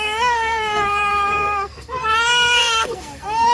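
A young child crying in long, drawn-out wails, with a short break for breath about halfway through and another just before the end.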